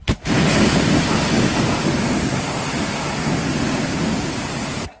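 Pressure washer jet spraying onto an alloy wheel, rinsing off wheel cleaner: a loud, steady hiss that starts just after a click about half a second in and cuts off suddenly about five seconds in.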